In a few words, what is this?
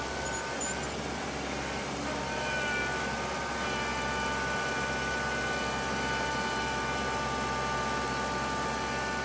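tractor engine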